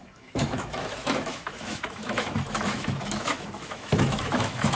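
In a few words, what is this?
water bucket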